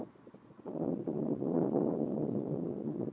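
A car going by on the road, its noise swelling from about half a second in and easing off near the end, mixed with wind buffeting the microphone.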